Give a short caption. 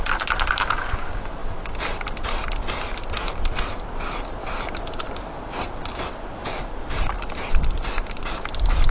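Aerosol spray can of filler primer being used on a van panel.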